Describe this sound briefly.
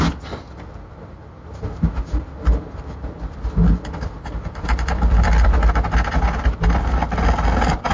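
A flat pry tool scraping and rubbing along the iMac's aluminium housing to clear off old sticky display adhesive. It comes in uneven stretches, with scattered clicks and light knocks of the tool and hands against the chassis.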